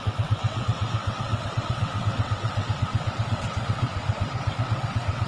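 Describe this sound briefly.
A small engine idling steadily with a fast, even throb.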